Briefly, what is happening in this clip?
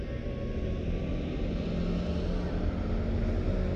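Heavy diesel lorries driving slowly past in a procession.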